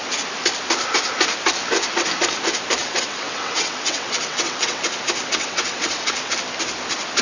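Stiff-bristle round paintbrush punching and dabbing paint onto a fascia board: a run of soft, quick taps and scrubs, about three or four a second.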